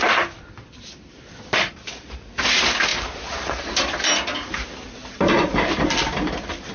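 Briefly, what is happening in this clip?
Irregular clanks and knocks as a sheet-metal wood stove with an open door is handled and pieces of split firewood are set down and stacked, wood knocking on wood and on the tile pad.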